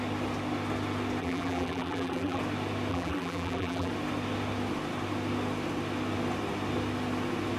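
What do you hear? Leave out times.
Bosch Maxx 5 front-loading washing machine turning its drum in a wash cycle: a steady motor hum, with laundry tumbling in water.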